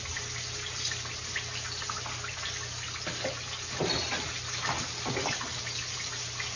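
Whole red snapper frying in hot oil in a cast-iron skillet: a steady hiss with scattered crackles and pops, a few louder about four and five seconds in, over a low steady hum.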